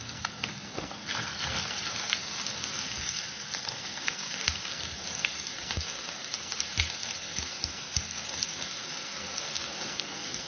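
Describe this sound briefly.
Whole fish and ginger slices sizzling and crackling in hot oil in a non-stick frying pan, being half-fried before going into a soup.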